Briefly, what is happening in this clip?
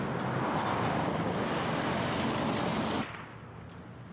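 City street traffic: buses driving past close by, with engine noise and a steady low hum.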